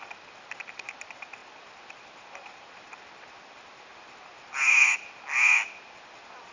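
Steller's jay giving two loud, harsh calls, each about half a second long, a little after four seconds in. They follow a short run of faint ticks about half a second in.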